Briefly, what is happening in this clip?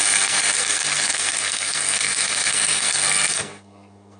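Stick arc welding, DC electrode negative, from a transformer buzzbox welder run through a bridge rectifier: a steady crackling arc over a hum.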